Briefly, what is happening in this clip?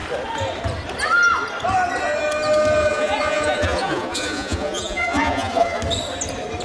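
Live basketball play in an echoing gym: the ball bouncing on the hardwood court again and again, with sharp short squeaks and voices calling out over it.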